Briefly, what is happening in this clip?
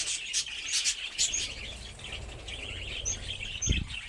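A flock of budgerigars chattering continuously, a dense mass of rapid, overlapping high chirps and warbles.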